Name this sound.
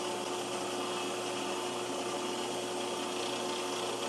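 metal lathe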